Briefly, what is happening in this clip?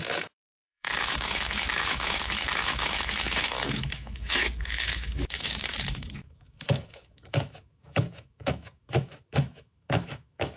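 Hands working slime: sticky clicks as clear glitter slime is poked.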